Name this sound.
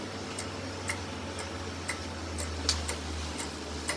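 clock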